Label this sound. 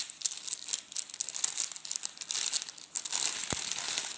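plastic bag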